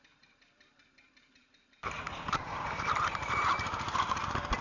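Loud engine and road noise of a motor vehicle close by, cutting in suddenly about one and a half seconds in and stopping just before the end, with rattles and clicks through it.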